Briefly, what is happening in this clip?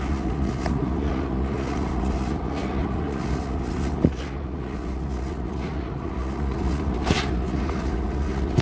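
Dry powdered cement being squeezed, crumbled and sifted through bare hands: a continuous gritty hiss of falling powder with many small crackles and a few sharper crunches of clumps breaking apart.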